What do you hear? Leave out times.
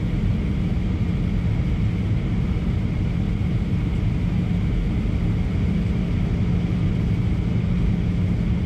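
Cabin noise inside an Airbus A320 airliner descending on approach: a steady rumble of jet engine and airflow with a steady low hum in it.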